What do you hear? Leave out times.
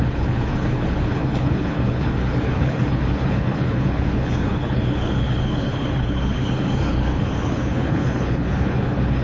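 Diesel engine of a KiHa 47 railcar idling steadily while the car stands still, heard from inside the car.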